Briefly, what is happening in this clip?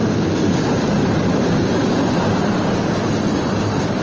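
Freight train cars, steel-coil flatcars and boxcars, rolling past: a steady loud rumble of steel wheels on rail.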